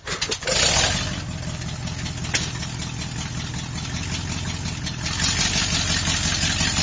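1965 Ford F100's tired 390 Marauder V8 fires up about half a second in and then runs steadily with a rapid, even exhaust pulse. The engine has extremely bad exhaust leaks.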